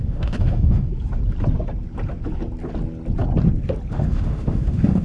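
Small waves lapping and slapping against a bass boat's hull, with wind buffeting the microphone as a low rumble.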